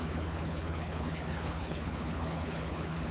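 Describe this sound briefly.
Box fan running.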